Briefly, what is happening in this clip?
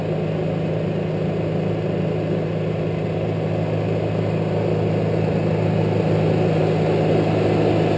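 Wood-Mizer LT70 portable band sawmill running steadily as its band blade cuts a pine log.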